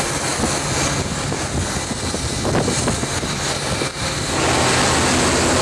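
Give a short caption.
Loud, steady engine rumble with a low hum under wind rush on the microphone, heard at sea aboard a ship.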